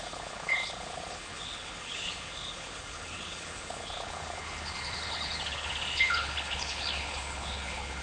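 Outdoor ambience of birds calling: short high chirps repeated every second or two, and a quick rattling trill about halfway through, over a steady low hum.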